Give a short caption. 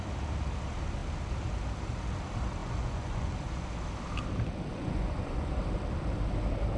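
Continuous city street traffic noise heard from a moving bicycle: a steady, noisy low rumble with no single standout event.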